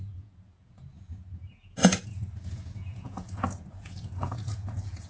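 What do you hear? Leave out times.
Hands kneading and squeezing a wet minced beef mixture in a bowl: sticky squelching with small crackles.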